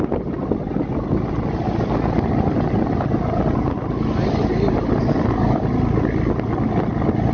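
A boat's engine running steadily while under way, with wind blowing across the microphone.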